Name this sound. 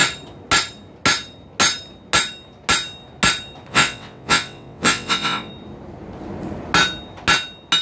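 hammer and anvil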